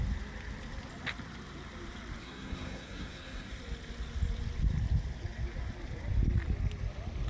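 Wind buffeting the microphone in irregular low rumbling gusts, strongest about four and a half and six and a half seconds in, with one sharp click early on.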